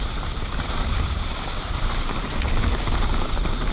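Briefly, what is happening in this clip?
Mountain bike tyres rolling over wet leaves on a forest trail, a steady hiss, with wind buffeting the helmet-mounted camera's microphone as a low, uneven rumble. A few sharp clicks and rattles from the bike over bumps.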